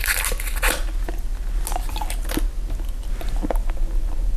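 Close-miked chewing of a fresh, sugary wad of Hubba Bubba bubble gum, with wet crunching clicks. A dense run of crackles comes in the first second, then the clicks thin out.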